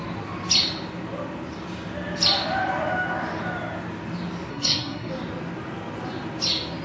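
Cockatiel giving short, sharp chirps, four in all, spaced about two seconds apart.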